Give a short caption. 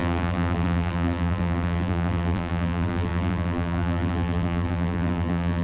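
Jet airliner cabin noise during landing.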